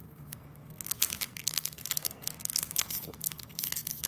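Foil Pokémon booster pack wrapper crinkling and crackling as it is handled. The irregular crackle starts about a second in.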